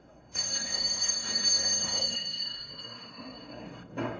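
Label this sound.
school bell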